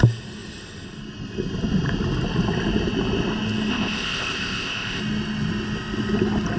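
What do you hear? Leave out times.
Underwater sound of a scuba diver breathing through a regulator: bubbling, rumbling exhalations alternate with quieter hissing inhalations, several breaths in turn. A few sharp clicks.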